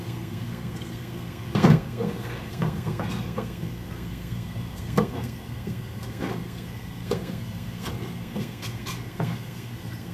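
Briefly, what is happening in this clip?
Kitchen knife chopping through gizzard shad onto a plastic cutting board.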